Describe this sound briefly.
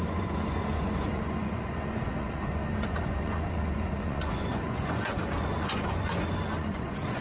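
Tractor engine running steadily under load.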